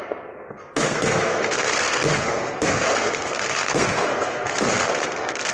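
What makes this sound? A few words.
fireworks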